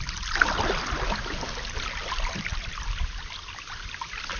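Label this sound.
canoe paddle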